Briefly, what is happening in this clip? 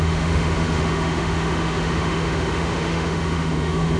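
Dennis Trident 2 double-decker bus's diesel engine and driveline, heard from inside the passenger saloon: it speeds up with a rising pitch.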